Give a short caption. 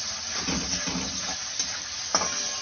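Cauliflower, potato and onion frying in oil in a metal kadai, a steady sizzle, while a metal slotted spatula stirs and scrapes through them. The spatula knocks against the pan several times, some knocks leaving a brief metallic ring.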